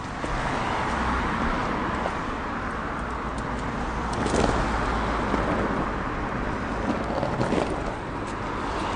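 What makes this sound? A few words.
longboard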